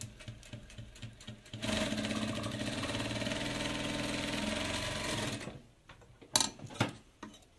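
Industrial single-needle lockstitch sewing machine stitching through fabric in one steady run of about four seconds, starting about one and a half seconds in. Its presser foot is wrapped in clear tape to help it feed the fabric. A few sharp taps of handling follow near the end.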